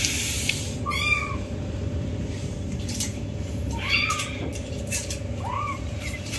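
Young orange-and-white kitten mewing: three short, high mews spaced a few seconds apart.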